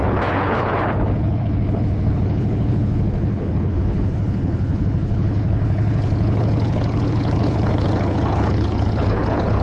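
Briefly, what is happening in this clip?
Harley-Davidson V-twin motorcycle engine running steadily while riding, a continuous low drone, with a few brief rushes of noise over it.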